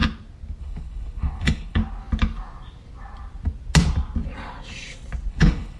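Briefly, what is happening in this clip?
Irregular clicks and knocks of a hand screwdriver working the screws on a Saiga rifle's receiver and stock, with the rifle handled on a wooden workbench. A handful of sharper knocks stand out among lighter clicking.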